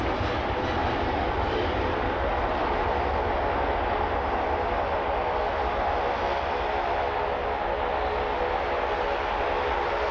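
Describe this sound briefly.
Embraer E190 jet on its takeoff roll, its twin turbofans running at takeoff power: a loud, steady jet noise with a whine.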